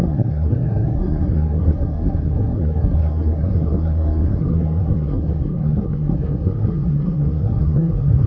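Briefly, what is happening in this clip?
Suzuki Marauder motorcycle engine running steadily while riding.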